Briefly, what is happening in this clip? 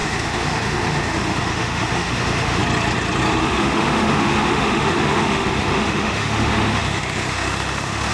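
Tractor diesel engines of an Eicher 480 and a Mahindra Arjun 605 running steadily, close by and loud, as one tractor hauls the other out of deep mud on a tow rope.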